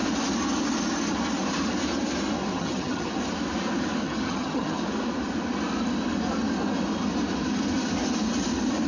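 Freight train cars rolling past at close range, a steady, loud rumble of steel wheels on the rails.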